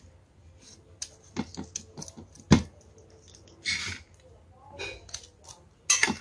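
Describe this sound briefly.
Litchis being cut and peeled by hand with a small knife: scattered crackles and clicks from the rough, brittle skin, with occasional light knocks against stainless steel bowls.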